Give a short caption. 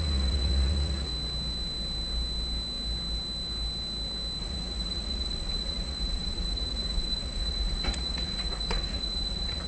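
Background room noise.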